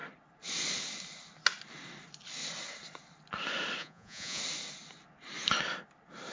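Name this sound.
breathing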